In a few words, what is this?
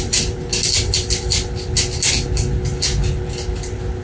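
handling clicks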